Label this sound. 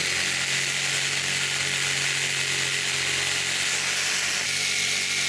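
power saw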